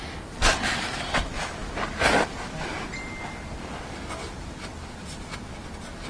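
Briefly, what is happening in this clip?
A rag and paper towel wiping and rubbing around a motorcycle's sump plug and engine underside.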